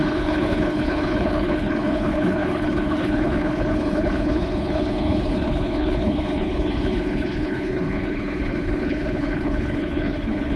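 A 2,000-watt e-bike motor driving a boat's outboard propeller, giving a steady whine of several held tones over the rush of water past the hull. It runs at a constant, partial throttle, somewhere between half and three-quarters speed.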